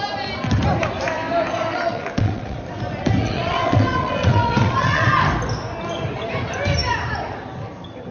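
Live indoor basketball play: a basketball bouncing and knocking on a hardwood gym floor, mixed with players and spectators calling out, echoing in the hall.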